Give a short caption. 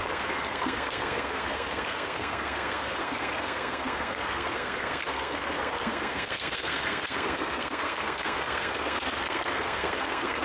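Shallow rocky creek flowing and trickling steadily over stones. Scattered sharp clicks and knocks sound above it.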